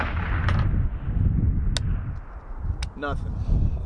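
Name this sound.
rifle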